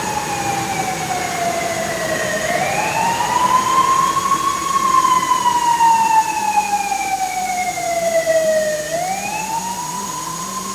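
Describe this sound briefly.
Police siren wailing slowly: its pitch rises quickly.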